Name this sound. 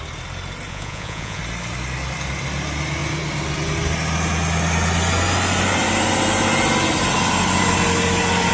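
truck engine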